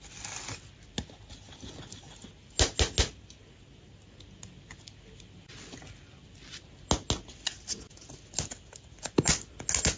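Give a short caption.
Crinkly plastic wrapper being peeled and torn off a ball-shaped surprise-toy lollipop, after a few sharp taps and clicks.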